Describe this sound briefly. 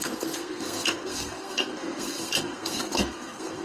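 A hand rubbing oil into flour in a ceramic bowl.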